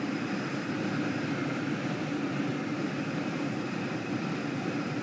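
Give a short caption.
Passenger train running slowly through a station: a steady engine and running-gear drone, with a faint high whine that comes and goes.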